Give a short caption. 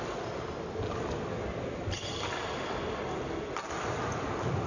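Badminton rally.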